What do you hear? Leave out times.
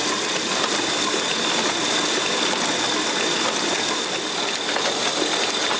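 Printing press running a job through its numbering and perforating units: a steady, even mechanical running clatter with a thin high whine held throughout.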